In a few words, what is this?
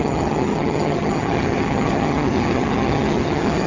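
background rumble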